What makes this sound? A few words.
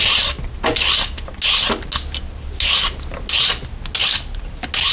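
vegetable peeler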